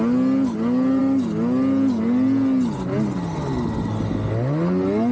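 Ski-Doo Summit Expert 154 Turbo snowmobile's turbocharged two-stroke engine revving up and down over and over as it drives the track through deep powder. The pitch drops low about three and a half seconds in, then climbs and holds steady near the end.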